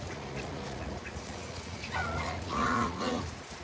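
Domestic goose honking: three short calls starting about halfway through, the middle one loudest.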